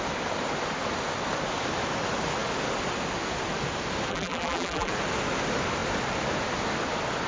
頭城鎮石城里, Yilan County - Standing on the banks
Standing on the banks, Coastal, Sound of the waves
Zoom H6 MS mic+ Rode NT4